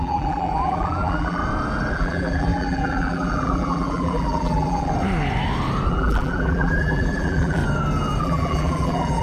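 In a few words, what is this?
siren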